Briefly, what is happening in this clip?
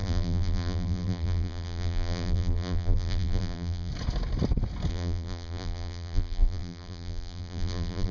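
Sport-On Explorer II off-road handcycle rolling along a dirt and gravel track: the tyres crunch over the loose ground and the bike rattles, over a steady low rumble.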